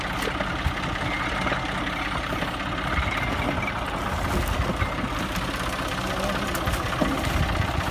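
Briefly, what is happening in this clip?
Tractor's diesel engine running steadily, a continuous low chugging without change in speed.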